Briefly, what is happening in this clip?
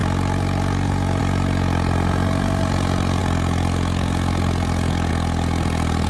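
New Holland 3630 tractor's diesel engine running steadily while pulling a cultivator through tilled soil.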